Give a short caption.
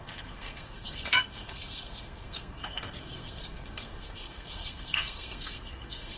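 Plastic packaging rustling, with scattered light clicks and knocks as the tubular frame parts of a baby rocker are unwrapped and handled.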